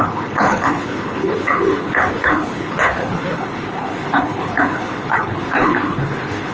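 Chalk tapping and clicking against a chalkboard while writing, about a dozen faint, sharp taps at irregular intervals.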